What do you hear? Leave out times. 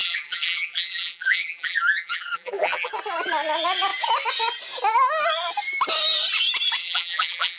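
High-pitched laughter and shrieking squeals, in quick bursts, with pitch rising and falling.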